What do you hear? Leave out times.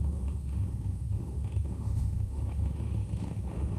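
A nursing cat purring steadily: a low, continuous rumble that flutters slightly in strength.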